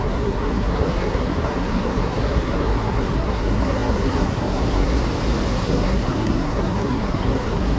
Knieper West, Stralsund, Deutschland - Hurricane Xaver over Stralsund
5 December 2013, 22:03